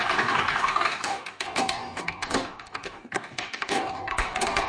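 Speakeasy pinball machine being played: a rapid, irregular run of clicks and clacks from the flipper buttons and flippers, thickest and loudest in the last second or so.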